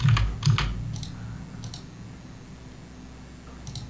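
A few clicks of a computer mouse and keyboard, spread over about the first second and a half, then a quiet stretch.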